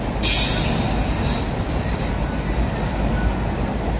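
Steady low rumble of city traffic, with a sudden sharp hiss of air about half a second in that fades within half a second: a heavy vehicle's air brake releasing. A fainter hiss follows about a second later.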